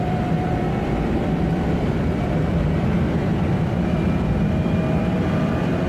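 Centrifugal cargo oil pump and its vertical drive shaft running steadily on a test run after a new mechanical seal, a loud machinery drone with a steady low hum. It runs smoothly, without any abnormal noise, a sign the seal job went well.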